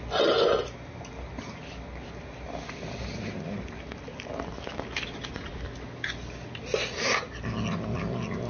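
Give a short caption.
Kittens eating wet canned food from stainless steel bowls: chewing and licking, with a plastic spoon clicking and scraping against the metal bowl.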